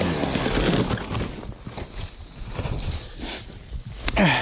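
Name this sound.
motorcycle engine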